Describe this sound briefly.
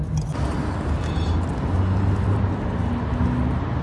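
Steady low rumble of city traffic.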